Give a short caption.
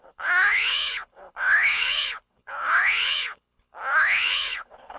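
Armadillo squealing.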